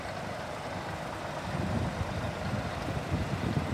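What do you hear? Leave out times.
Scania T124 tractor unit's 12-litre inline-six diesel idling steadily.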